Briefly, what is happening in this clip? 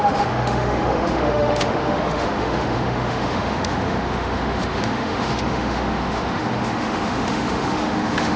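Steady low hum of engines in open city air.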